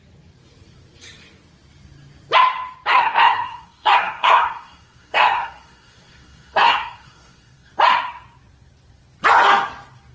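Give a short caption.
Puppy barking over and over in short, sharp barks, mostly in quick runs of two to four with brief pauses between runs.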